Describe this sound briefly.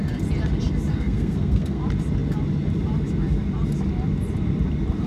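Cabin noise inside a WestJet Boeing 737 taxiing: a steady low rumble from the jet engines and the wheels rolling on the taxiway. Faint, indistinct passenger chatter and a few light clicks sit on top.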